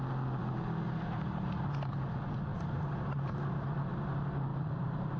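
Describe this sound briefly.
Street stock race car engine running hard on track, its note rising and falling in pitch as it laps.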